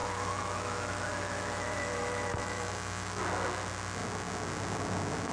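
Hum and hiss of an old 1940s film soundtrack, with a thin tone rising steadily in pitch over about two seconds and then holding, and a single sharp click about two seconds in.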